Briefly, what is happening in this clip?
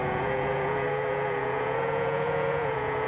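FPV quadcopter's electric motors and propellers whining.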